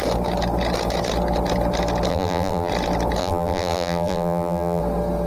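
Yanmar SV40 mini excavator's diesel engine running steadily under work. Irregular cracking and scraping of brush being pushed and broken stops about three and a half seconds in.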